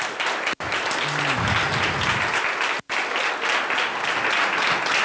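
Audience applauding: many hands clapping together, steady throughout.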